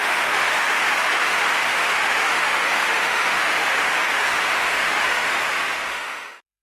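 Large audience applauding steadily, a dense even clapping; it fades and cuts off abruptly about six and a half seconds in.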